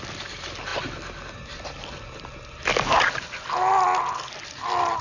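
A man's strained, whimpering cries through a hand clamped over his mouth. A sharp rush of sound comes about two and a half seconds in, then two drawn-out pitched cries.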